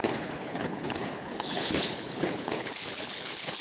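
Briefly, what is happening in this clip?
Fireworks going off: a dense, unbroken crackle of many firecrackers and rockets, with sharper bangs scattered through it.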